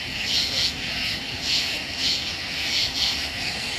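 A chorus of night insects calling outdoors, their rasping calls coming in short overlapping pulses about twice a second.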